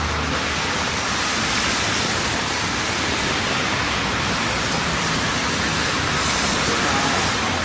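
Steady rain falling, a dense even hiss with a low rumble underneath; the high hiss briefly grows about six and a half seconds in.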